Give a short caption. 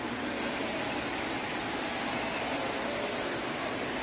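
Steady hum and hiss of air conditioning in an indoor aquarium hall, even throughout with no sudden sounds.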